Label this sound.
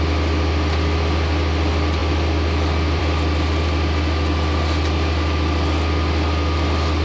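engine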